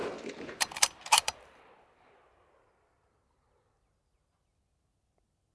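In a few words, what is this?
rifle shot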